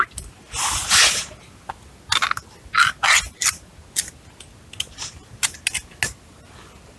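An opened tuna tin handled by hand: a brief rustle about half a second in, then a string of light clicks and scrapes of the metal tin, the sharpest click near the end.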